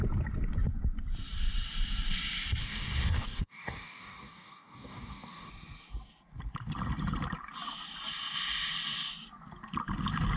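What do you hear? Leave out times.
Scuba diver breathing through a regulator underwater.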